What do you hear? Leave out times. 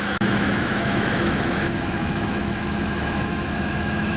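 NJ Transit passenger train passing close by.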